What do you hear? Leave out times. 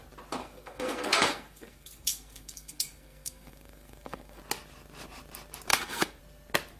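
A cardboard box being handled on a desk: scattered taps, knocks and scrapes.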